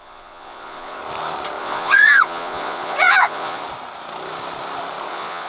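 Off-road trophy kart's engine and wind noise picked up through the driver's helmet microphone, a steady rush that cuts in suddenly and then slowly fades, with two short excited shouts from the driver, the second a "Yes!".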